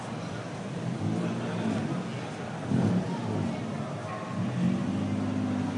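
Honda Integra's four-cylinder engine revved hard in three bursts, the last held longer at a steady pitch: revving against the rev limiter.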